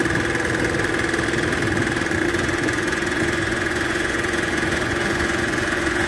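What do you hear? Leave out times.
Two-stroke paramotor engine, just started, idling steadily and purring on a rich 3.5% oil break-in mix. Through its clutch and gear reduction the propeller barely turns at this idle.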